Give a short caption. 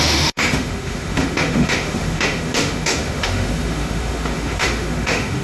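Car engine running with the air-conditioning compressor engaged: a steady running noise with a strong hiss.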